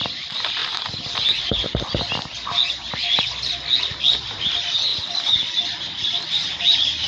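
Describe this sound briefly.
Birds chirping steadily, with footsteps and rustling in dry weeds and leaf litter and scattered knocks.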